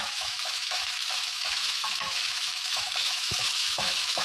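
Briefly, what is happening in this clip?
Rice and diced carrot frying and sizzling in a nonstick pan while a wooden spatula stirs and scrapes, with many small taps and scrapes against the pan.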